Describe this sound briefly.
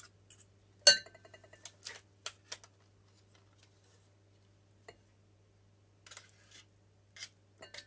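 A metal potato ricer and a fork clinking and tapping against a glass mixing bowl as banana is pressed through and scraped off. Scattered light clicks.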